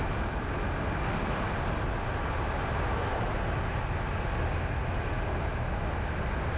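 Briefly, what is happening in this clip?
Steady low rumble and noise of a moving vehicle, running evenly without a break.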